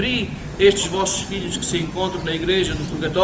cemetery, Castelo de Santiago do Cacém, Portugal - all saints day, celebration
at Castelo de Santiago do Cacém, Portugal, christian ritual most probably related to All Saints day, lots of wind on the castl (Sony PCM D50, DPA4060)